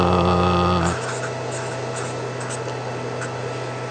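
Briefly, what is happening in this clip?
Felt-tip marker writing on a paper legal pad in a few light, scratchy strokes, over a steady low hum.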